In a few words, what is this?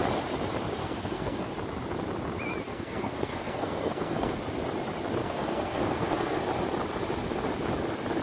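ocean waves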